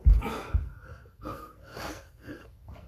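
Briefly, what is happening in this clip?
A man breathing hard through ab exercises, a run of forceful breaths in and out.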